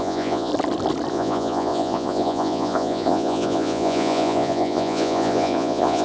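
Pilaf bubbling steadily in a cooking pot: an even, dense crackle of many small bubbles.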